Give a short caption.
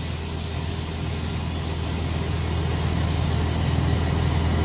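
Heavy diesel truck engine running steadily, with a steady high whine above it.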